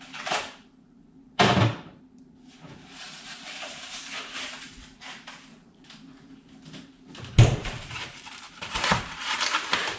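A refrigerator being opened and rummaged through: rustling and light clattering, with two thumps, the louder one about eight seconds in as the fridge door is shut. A low steady hum runs underneath.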